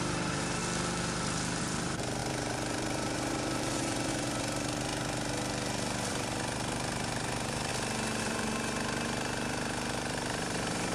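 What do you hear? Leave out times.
Small gasoline engine of a walk-behind mower running steadily with a rapid pulse, cutting tall grass and brush, its pitch shifting a little as it takes up load.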